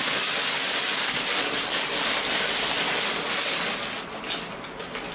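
Thin white tissue paper crinkling and rustling as it is pulled open and lifted out of a cardboard shoe box. The sound fades over the last second or two.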